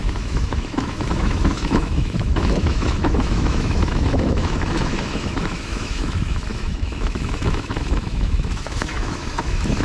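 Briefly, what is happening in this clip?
Wind noise on a chest-mounted action camera during a mountain-bike descent on a Kona Process 153, with the tyres rolling over dirt and many short rattles and knocks from the bike over bumps.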